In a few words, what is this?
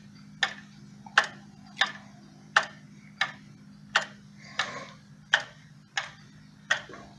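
wall clock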